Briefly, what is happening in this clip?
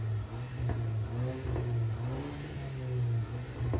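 Audi TT engine revved again and again through its exhaust while the car stands still.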